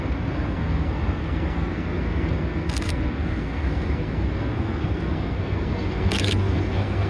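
Steady outdoor rumble with a low engine-like hum, broken twice by a short, sharp hiss-like burst about three and a half seconds apart.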